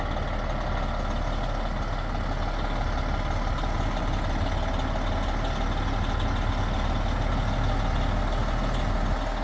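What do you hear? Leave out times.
Diesel engine of a 1999 Freightliner semi tractor idling steadily.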